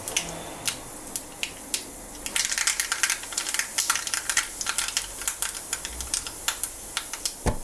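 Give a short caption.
Mustard seeds popping and crackling in hot coconut oil in a kadai.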